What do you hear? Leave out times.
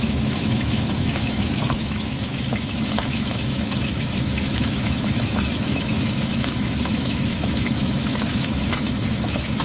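Fish frying in shallow oil in a pan: a steady sizzle with scattered crackles and pops, over a steady low hum.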